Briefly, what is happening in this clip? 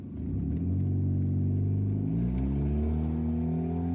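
Car engine heard from inside the cabin as the car pulls away.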